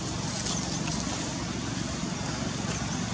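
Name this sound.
ambient noise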